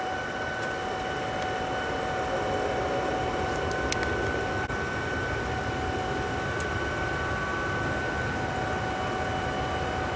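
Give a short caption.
Aircraft engine drone heard from on board, a strong low hum that throbs slowly.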